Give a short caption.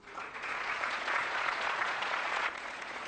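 Audience applauding.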